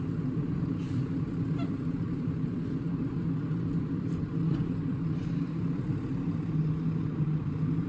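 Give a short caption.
Automated side-loader Peterbilt garbage truck running steadily, a constant low engine drone.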